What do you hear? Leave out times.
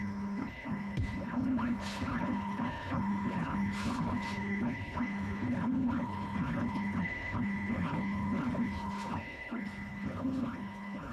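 Home-built CNC router running a job: its stepper motors whir in short tones that rise and fall in pitch as the axes speed up, slow down and change direction, over a steady hum.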